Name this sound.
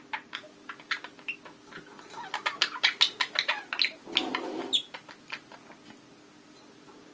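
budgerigar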